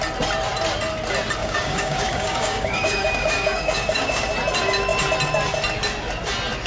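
A marching crowd banging metal in a dense, irregular clatter of strikes, with several long held tones sounding over it, a high one coming in about two and a half seconds in.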